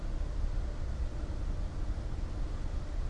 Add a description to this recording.
redundant power station hum, heard on the nearby cemetery. Chorzów power station is a thermal power plant located in Chorzów, Silesian Voivodeship, Poland. It has been in operation since 1898, since 2003 under the name Elcho. (Sony PCM D50, DPA4060)